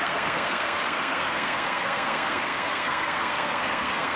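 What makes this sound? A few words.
fountain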